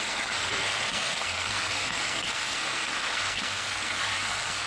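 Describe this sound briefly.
Raw chicken pieces sizzling in hot oil with garlic, onion and tomato: a steady hiss with scattered small pops and clicks as the pieces are stirred with a spatula.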